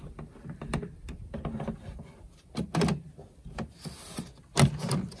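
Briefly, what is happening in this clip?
Plastic fridge-vent parts on a motorhome's side wall being handled: the winter cover is worked out of the vent frame and the slatted grille is fitted in its place, making short plastic knocks, clicks and rattles.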